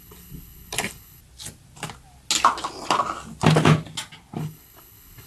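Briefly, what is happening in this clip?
Hands squishing and pressing glossy slime, making scattered sticky clicks and crackling pops.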